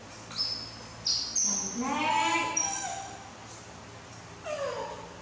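Baby macaques squeaking and whining for food: short high squeaks about a half to one and a half seconds in, a longer wavering call around one and a half to two and a half seconds in, and a falling whine about four and a half seconds in.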